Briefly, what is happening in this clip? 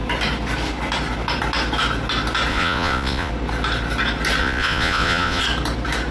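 Metal teaspoon clinking against the sides of a small stainless-steel pot, a quick uneven run of light clinks, while cocoa powder is stirred into hot water.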